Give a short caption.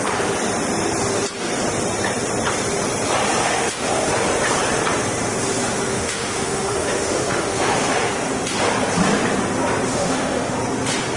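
Bartelt IM714 intermittent-motion horizontal form-fill-seal pouch machine running: a steady mechanical clatter and hiss.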